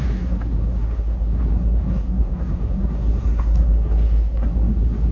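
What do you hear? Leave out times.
Steady low rumble of the ferry's engines, heard from inside the passenger cabin, with light footsteps at a walking pace on the hard floor.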